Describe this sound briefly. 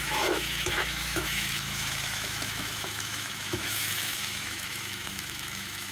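Vegetables and sardines stir-frying in a large wok: steady sizzling, with a metal spatula scraping and clinking against the pan now and then.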